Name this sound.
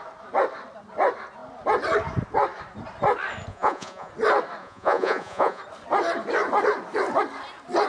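dog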